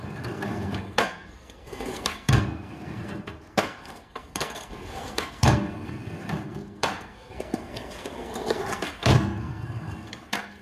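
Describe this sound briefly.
Skateboard wheels rolling over concrete.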